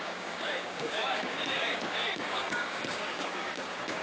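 Footsteps and knocks on backstage stage decking, a string of short uneven thuds about two or three a second, starting about a second in, over indistinct voices.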